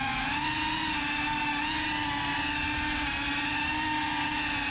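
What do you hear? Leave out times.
Small FPV quadcopter drone's brushless motors and propellers whining steadily, the pitch dipping and rising with throttle changes.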